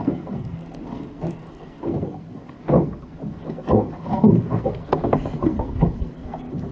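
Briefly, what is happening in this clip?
Northern pike being fought and landed in a small aluminum boat: a string of knocks and thumps on the metal hull.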